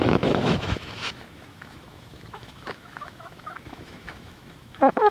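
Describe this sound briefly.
Barred Plymouth Rock hens clucking in short pitched calls while pecking at food, with many sharp taps of beaks on the ground.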